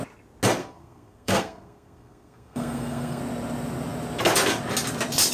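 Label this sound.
welding arc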